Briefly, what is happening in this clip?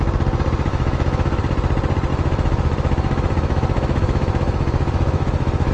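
Motorcycle engine running steadily while riding along a dirt trail.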